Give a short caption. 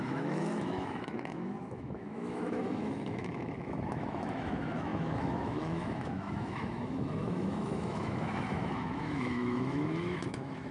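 Small hatchback competition car's engine revving hard, its pitch climbing and dropping again and again as it is driven flat out around a gymkhana course, with tyre squeal as it slides through the turns.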